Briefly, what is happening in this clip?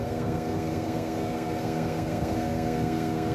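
15 hp outboard motor running steadily at cruising speed, driving a small boat along a river, with water rushing past and wind on the microphone.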